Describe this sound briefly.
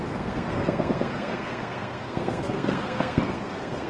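Open-air ambience on a carrier's flight deck.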